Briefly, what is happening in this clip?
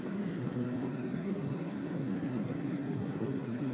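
Steady jet engine and airflow noise heard inside an airliner cabin as the plane climbs after takeoff, with a faint high steady whine over it.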